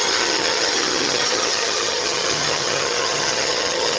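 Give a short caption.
A power tool running steadily: a continuous rough noise with a faint whine in it.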